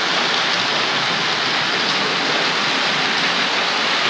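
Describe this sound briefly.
Hornby OO-gauge Class 5 model locomotive hauling a long rake of ten coaches around the track. A steady rushing rattle of many small wheels on the rails, with a faint motor hum underneath.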